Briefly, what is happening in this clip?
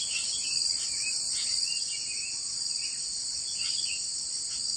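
Steady high-pitched chorus of chirping insects.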